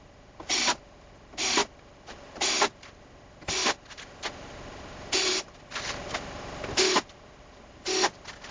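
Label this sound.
cordless drill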